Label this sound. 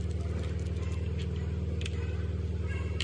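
mechanical hum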